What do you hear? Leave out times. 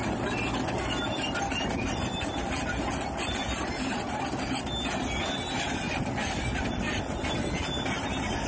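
Komatsu D375A crawler dozer driving across dirt: its diesel engine runs under a steady dense clatter from its steel tracks.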